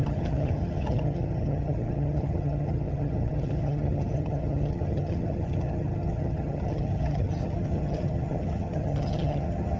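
Car engine and road noise heard from inside the cabin of a manual car on the move: a steady low hum. About seven and a half seconds in, the engine note shifts slightly higher.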